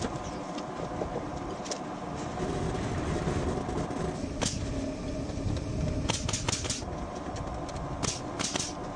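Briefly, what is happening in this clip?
DeWalt pneumatic framing nailer firing nails into wooden roof truss lumber: sharp shots come singly and in quick pairs or clusters, scattered throughout, over a steady mechanical hum.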